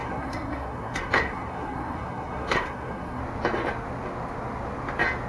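Light metallic clinks and taps, about eight in all and uneven, from a bicycle rear wheel and its cassette being handled, over a steady low hum.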